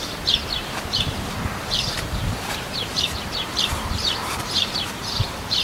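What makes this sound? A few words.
bird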